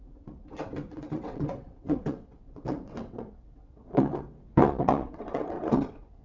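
Metal hand tools clattering and scraping as they are rummaged out by hand, an irregular run of quick clinks, with the loudest ones about four and a half seconds in.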